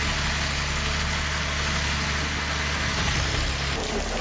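Diesel engine of a tracked forestry forwarder running steadily as its crane loads logs, a low even hum that thins out about three and a half seconds in.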